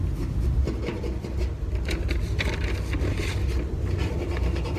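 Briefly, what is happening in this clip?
Crayon rubbed back and forth over paper laid on a galvanized metal trash can lid, in many quick scraping strokes, over a low steady rumble.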